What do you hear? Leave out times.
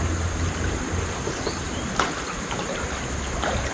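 Shallow river water running steadily over a rocky riffle, with a low, uneven wind rumble on the microphone underneath and a few faint ticks.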